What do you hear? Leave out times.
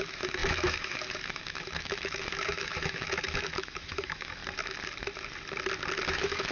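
Fire hose nozzle spraying water in a steady loud rush.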